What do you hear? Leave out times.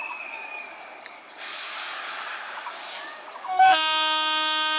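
Electric locomotive's air horn sounding two long, loud blasts with a short break between them, after a brief hiss of air.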